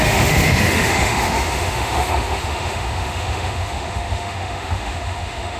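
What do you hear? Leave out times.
Electric local train (EMU) running past, its wheels rumbling on the rails.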